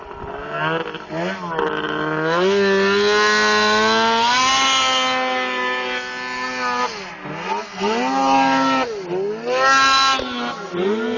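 Two-stroke mountain snowmobile engine revving: it climbs over the first couple of seconds and holds high revs, then is throttled off and back on about three times as the sled carves through deep powder.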